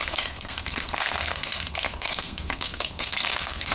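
Foil-lined plastic fruit snack pouch crinkling as it is handled and torn open by hand, an irregular run of crackles and rustles.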